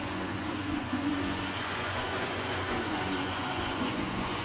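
Tri-ang Hornby model electric locomotives running on 00-scale track: a steady electric motor hum with the rumble of wheels on rail.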